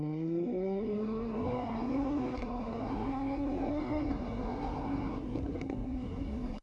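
Motorcycle engine accelerating up through the gears: the pitch climbs, drops back twice at gear changes, then holds steady before cutting off suddenly near the end, followed by a short click.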